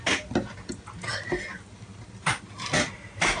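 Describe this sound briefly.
Metal spatula scraping and clicking on a smooth cooker top while spreading and gathering melted chocolate to temper it by tabling: irregular sharp clicks and short scrapes, a few of them louder.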